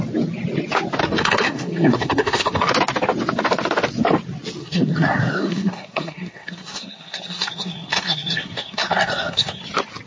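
Leather pieces being handled and pressed on a wooden box, making a run of clicks and light knocks in the first few seconds. A bird calls briefly twice in the background, around the middle and near the end.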